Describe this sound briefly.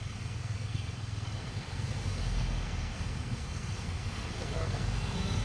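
Road traffic on a rain-wet street: a steady engine drone with road noise, and vehicle horns tooting a few times.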